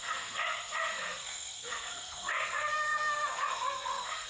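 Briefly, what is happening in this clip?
Frogs croaking over a steady high-pitched insect chorus.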